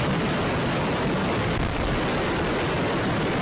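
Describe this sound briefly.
Massed machine-gun fire, many guns firing at once in one continuous fusillade with no gaps between shots.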